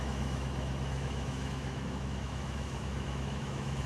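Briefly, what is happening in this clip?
Diesel passenger train running along the track, heard from on board.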